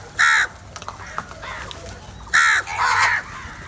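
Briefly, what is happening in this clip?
A flock of house crows cawing: short harsh caws follow one another throughout.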